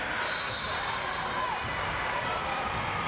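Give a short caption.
Basketballs bouncing on a hardwood court in a large indoor stadium.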